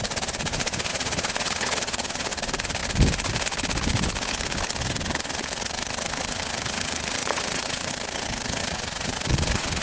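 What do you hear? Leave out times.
Pipers Precision Products Airpower gatling gun firing continuously: a dense, rapid rattle of shots.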